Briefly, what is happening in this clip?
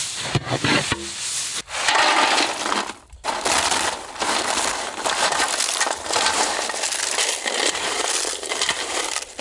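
Crisp fried thattai crackers being crushed by hand on a steel plate.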